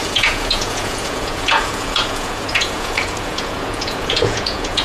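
Medu vadas deep-frying in a kadai of hot oil on full heat: a steady sizzle with scattered sharp crackles and pops.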